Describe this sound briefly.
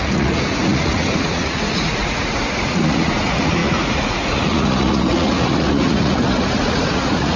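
Steady rushing of Manai Falls pouring into the gorge's river, with a low rumble that swells and fades.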